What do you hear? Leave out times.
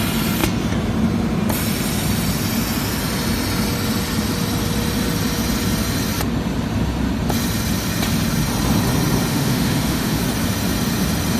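QBBBJ-2000 mattress edge-trimming overlock sewing machine running steadily, stitching and trimming the edge of a quilted mattress panel.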